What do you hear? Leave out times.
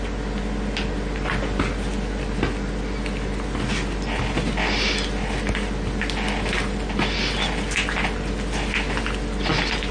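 Bread dough being kneaded by hand on a wooden board while butter is worked into it: soft, sticky squishes with scattered light slaps and taps.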